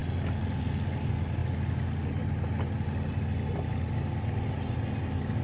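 Boat engine running steadily at constant speed, a low, even drone.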